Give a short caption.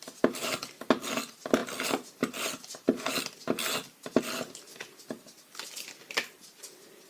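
Glue tape runner drawn across a small paper card in many short, irregular strokes, with the card being pressed and handled on a wooden table between strokes.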